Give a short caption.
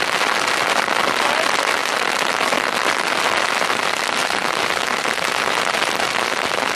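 Steady heavy rain, a dense even patter of drops that does not let up.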